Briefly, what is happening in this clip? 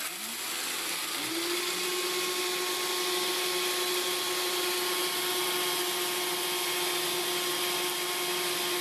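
Vitamix 5200 blender motor grinding coarse popcorn cornmeal finer in the dry container.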